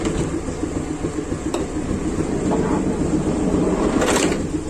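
Steady low rumble of a Daihatsu Espass engine running, with a few light clicks from the door handle and a short rush of sliding noise about four seconds in as the side door is moved by hand.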